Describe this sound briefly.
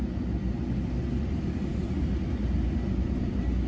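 Steady low rumble of an idling vehicle, heard from inside the cab.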